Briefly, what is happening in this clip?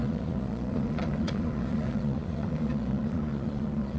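Diesel engine of a JCB 3DX backhoe loader running steadily under load as the backhoe digs. Now and then there are sharp knocks from the bucket and arm.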